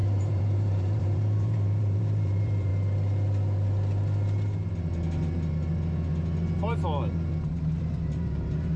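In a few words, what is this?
tractor engine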